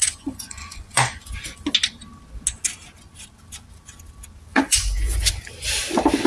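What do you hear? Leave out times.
Scattered light metallic clicks and taps of hand tools and parts at the front of a VW EA888 2.0 TSI engine block as a balance shaft is fitted.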